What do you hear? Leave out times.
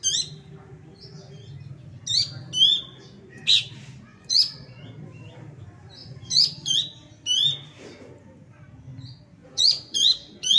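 Young Horsfield's babbler (pelanduk semak, cingcoho) calling.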